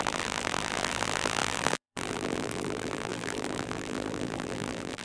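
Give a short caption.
Steady rush of floodwater and rain on a flooded street, with cars driving through the water.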